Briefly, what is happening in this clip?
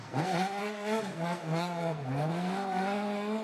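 Rally car engines revving hard, pitch rising and falling with each gear change and lift.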